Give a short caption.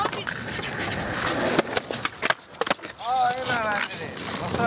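Skateboard wheels rolling on asphalt, broken by several sharp clacks of tail pops, landings and board hits on a metal handrail. Voices call out between the tricks.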